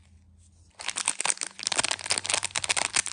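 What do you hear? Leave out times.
Clear plastic packaging crinkling as it is handled by hands in plastic gloves.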